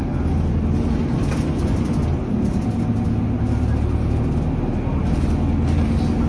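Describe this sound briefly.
Inside a 2020 Isuzu Erga city bus: its diesel engine and drivetrain running as the bus drives, with the engine's pitch rising and falling.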